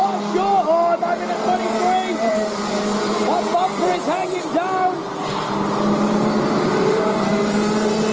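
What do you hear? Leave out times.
A pack of Rotax Max 125 karts, single-cylinder two-stroke engines, racing past together. Many engines overlap, each one's pitch rising and falling as the karts ease off and accelerate through the corners.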